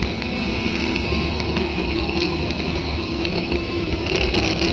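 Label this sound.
motorcycle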